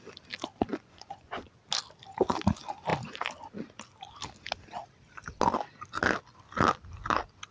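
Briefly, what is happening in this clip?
Close-miked biting and chewing of crisp chicken momos, a steady run of sharp crunches.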